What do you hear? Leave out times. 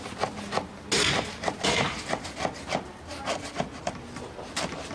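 A small knife scoring layered raw baklava dough in an aluminium tray: a run of short scraping clicks as the blade draws cut after cut.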